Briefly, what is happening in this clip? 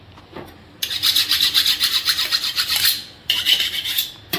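A kitchen knife's blade rasping in three bursts of quick scraping strokes.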